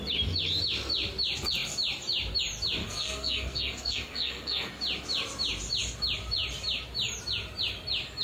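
A bird calling: a rapid, even series of identical downslurred whistled notes, about three a second.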